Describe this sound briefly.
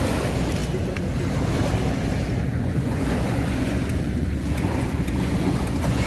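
Small lake waves lapping and breaking on a sandy shore, with steady wind rumbling on the microphone.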